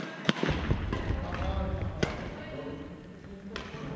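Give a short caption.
Badminton play in a large gym: many sharp racket strikes on the shuttlecock and thuds of footsteps on the wooden court, with voices echoing in the hall.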